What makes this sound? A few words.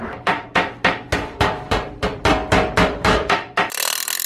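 hammer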